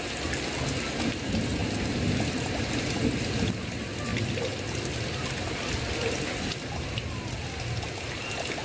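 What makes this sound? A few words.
rain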